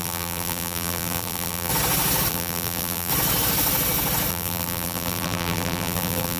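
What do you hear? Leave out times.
Homemade bandsaw mill driven by a stationary engine, running steadily as its blade rips a long teak plank into 5×5 rafter stock.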